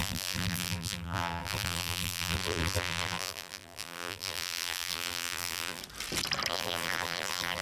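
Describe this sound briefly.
Water dripping and trickling into a mountain spring's ice-rimmed basin, with a plastic snack wrapper crinkling as it is opened.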